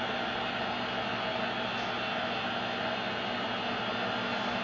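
Monarch 10EE toolroom lathe running, a steady, even mechanical hum with a constant low tone.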